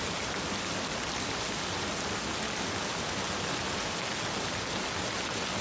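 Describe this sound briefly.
Steady gentle rain: an even hiss of rainfall with faint scattered drop ticks.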